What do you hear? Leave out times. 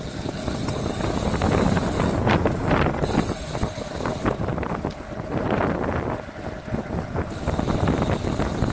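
Wind rushing over a bicycle-mounted camera's microphone, with road-bike tyre and drivetrain noise.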